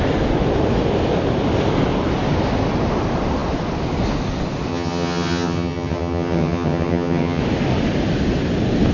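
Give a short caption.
Heavy sea surf breaking and washing over rocks, a continuous rush that swells louder now and then as waves hit, with wind rumbling on the microphone.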